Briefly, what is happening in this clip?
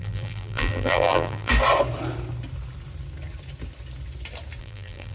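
A spoon scraping and scooping sloppy joe meat in a hot pan, with a faint sizzle underneath.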